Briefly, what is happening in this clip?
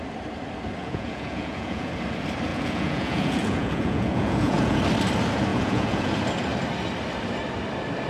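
Diesel locomotive hauling a train of passenger coaches past at close range.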